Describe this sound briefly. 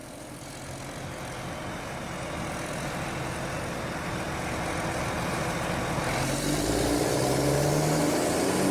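John Deere 7500 self-propelled forage harvester running while chopping maize for silage.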